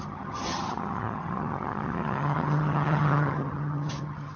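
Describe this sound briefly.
A motor vehicle driving past.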